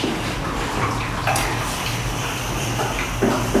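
Swimming-pool filter pump running, with a steady low hum and water rushing through the pipework. There is a brief knock at the very start.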